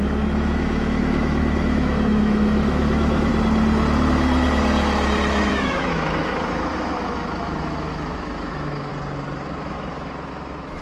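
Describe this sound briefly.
City bus engine running at a stop with a steady low drone.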